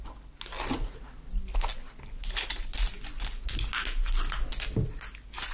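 Clear purple slime being stretched, then squeezed and folded in the hands: a run of small crackles, pops and clicks, busier and louder in the second half.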